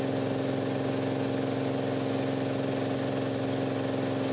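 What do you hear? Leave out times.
Cirrus SR22's six-cylinder piston engine and propeller droning steadily at constant power in level flight, heard inside the cabin. A short faint rush of hiss comes late on.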